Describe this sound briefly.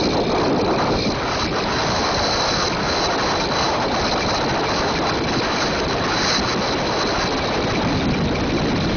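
The small gas motor of a motorized bicycle running as the bike is ridden, with a steady high whine.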